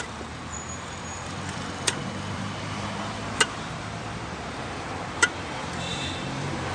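Street traffic running steadily with a low rumble that swells as vehicles pass. Four short, sharp clinks of steel utensils are spread through it, one to two seconds apart.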